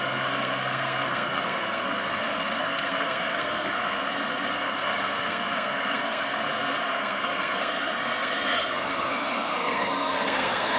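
Handheld gas torch flame hissing steadily as it heats an ATV's fan temperature sensor. The pitch wavers for a couple of seconds near the end.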